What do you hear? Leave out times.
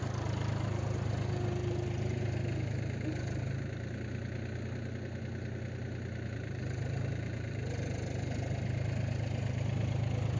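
Mahindra 275 DI tractor's three-cylinder diesel engine running steadily while it works a flooded paddy field.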